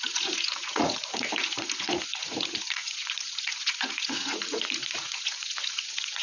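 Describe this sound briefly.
Breaded chicken nuggets deep-frying in hot oil, sizzling and crackling steadily, with a few soft knocks.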